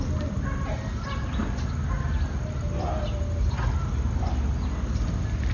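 Outdoor ambience: a steady low rumble and a steady high hiss, with scattered faint short calls.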